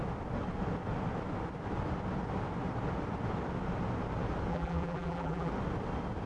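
Steady low hum with an even rushing noise from background machinery running.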